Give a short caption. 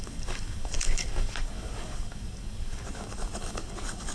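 Frixion marking pen drawing a line on fabric along a clear ruler: faint scratching of the pen tip on the cloth, with a few light ticks.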